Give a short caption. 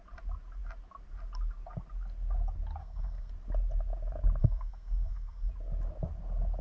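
Muffled underwater audio from a camera housing while spearfishing: a steady low rumble with scattered clicks and knocks and a faint steady hum.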